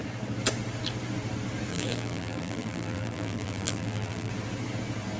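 Short slurps and lip smacks as a cooked oyster and its juice are sucked from the shell, four brief sounds over a steady low hum.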